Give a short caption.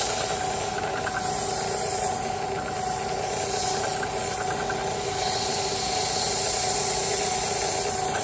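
Craftsman benchtop drill press running slowly with an engine valve spinning in its chuck, giving a steady motor hum.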